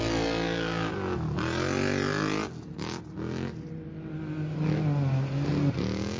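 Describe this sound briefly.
Side-by-side UTV engines running and revving, the pitch repeatedly rising and falling as they accelerate and back off.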